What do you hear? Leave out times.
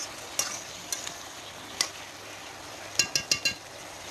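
Cubed bottle gourd and onions sizzling in a steel kadai while a metal spoon stirs them. Scattered scrapes and clinks of the spoon against the pan.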